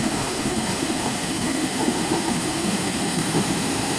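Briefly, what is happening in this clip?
Steady hiss of steam from a GWR 6400-class 0-6-0 pannier tank steam locomotive, No. 6412, as it drifts slowly along the platform, with a low rumble beneath.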